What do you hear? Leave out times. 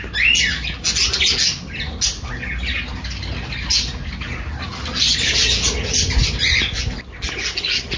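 Canaries and other aviary birds chirping and calling.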